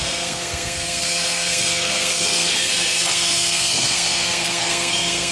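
Hydraulic power unit of a Y81 scrap-metal baler running: a steady motor-and-pump hum under a hiss that grows louder in the middle.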